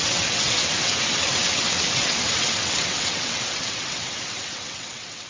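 Steady rain falling, a dense even hiss of drops that fades out near the end.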